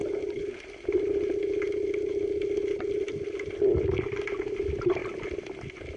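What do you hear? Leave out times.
Underwater recording: a steady droning hum that wavers slightly, with scattered knocks and thumps.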